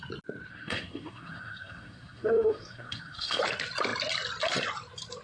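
A small fish thrashing at the water's surface beside a fishing float, with several short bursts of splashing. A sharp click comes about half a second in.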